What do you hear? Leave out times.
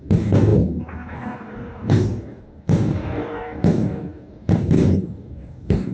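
Boxing-glove punches landing on a hanging heavy bag.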